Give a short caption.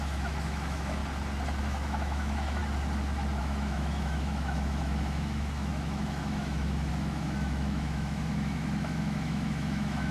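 Komatsu D58E crawler dozer's diesel engine running steadily and loudly.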